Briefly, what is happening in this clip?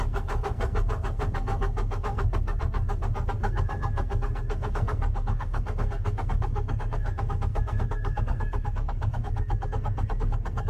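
Small live-steam locomotive chuffing as it pulls away.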